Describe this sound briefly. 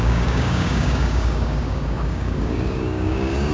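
Road traffic: cars and other vehicles driving past.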